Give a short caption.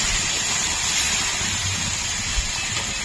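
Water poured into a hot pan of browned, spiced chicken curry, hissing and sizzling as it hits the hot masala.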